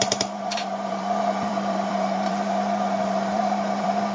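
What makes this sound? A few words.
fan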